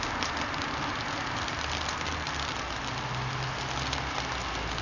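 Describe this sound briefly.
Steady rain falling on a wet city street.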